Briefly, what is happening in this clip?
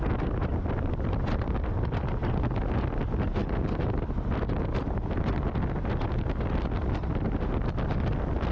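Steady heavy wind buffeting on the microphone in a 2019 Mazda MX-5 Miata driving at track speed with its top down, with the car's engine and road noise running underneath.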